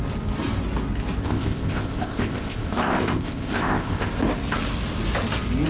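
Plastic packaging crinkling and rustling, with cardboard scraping and a few light knocks, as a boxed hand mixer is lifted out and unwrapped. The loudest crackle comes about three seconds in.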